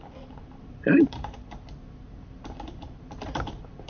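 Typing on a computer keyboard: faint, quick runs of key clicks starting about a second in, in uneven bursts.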